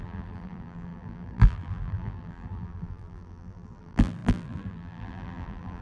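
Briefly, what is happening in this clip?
Aerial fireworks bursting.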